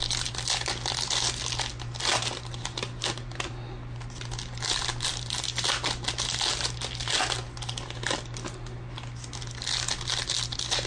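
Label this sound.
card pack wrapper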